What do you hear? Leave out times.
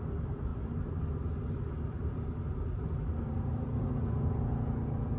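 Toyota GR86/Subaru BRZ flat-four boxer engine with Tomei unequal-length headers running while driving, heard from inside the cabin, with its uneven boxer rumble.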